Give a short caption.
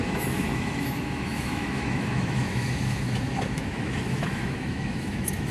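CSX double-stack intermodal freight train rolling through a grade crossing: a steady rumble and rattle of the container cars on the rails, heard from inside a car.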